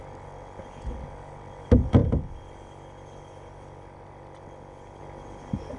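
A steady low hum, with a few dull knocks: a quick run of three about one and a half seconds in, and two or three more near the end.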